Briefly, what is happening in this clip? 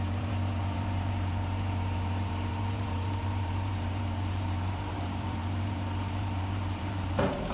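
JCB SSL190 skid steer running steadily with a low engine hum.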